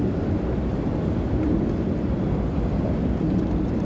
Montparnasse, RadioFreeRobots, lost in subway
Paris, France